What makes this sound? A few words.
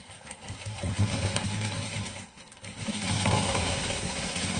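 sewing machine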